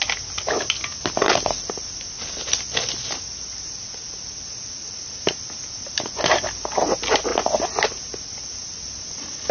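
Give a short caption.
Small wooden boxes and drawers handled on a tabletop: scattered light knocks and clicks in short clusters.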